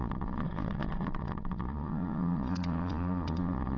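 Kingfisher jet boat's engine running steadily under way. Between about half a second and two seconds in, as the boat crosses a shallow riffle, the engine's note blurs under a rapid run of sharp knocks and clicks, and a few more knocks come near the end.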